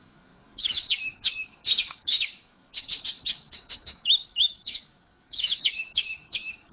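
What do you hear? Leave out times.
Caged cucak ijo (greater green leafbird) singing hard and nonstop, a varied stream of quick high whistled notes and trills.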